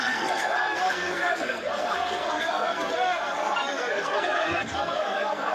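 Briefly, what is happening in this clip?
A crowd of many voices talking and calling out at once in a continuous, dense babble.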